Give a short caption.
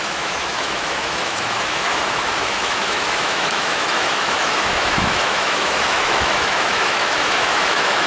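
Steady hiss of falling rain, growing slightly louder as it goes on.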